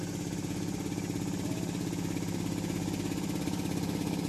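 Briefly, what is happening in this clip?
Thai e-taen farm truck's single-cylinder diesel engine running steadily, growing louder as the truck approaches.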